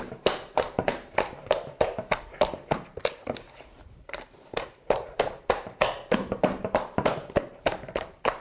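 Sticky Spätzle dough being beaten by hand in a bowl: quick rhythmic wet slaps of a cupped hand, about four a second, with a brief pause near the middle. Each slap folds air into the dough as it is worked towards a smooth, stretchy consistency.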